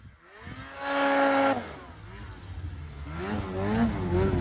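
Snowmobile engine at high revs, holding a steady high pitch, then backing off a little under two seconds in. It then revs up and down over and over as the sled plows through deep powder, getting louder toward the end.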